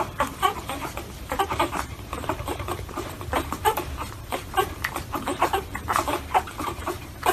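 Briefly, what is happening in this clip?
Newborn puppies nursing: soft suckling and smacking clicks with small squeaks, going on without a break.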